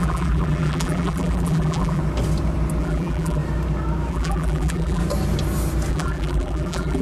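Steady low engine and road hum of a car, heard from inside its cabin, with scattered light clicks.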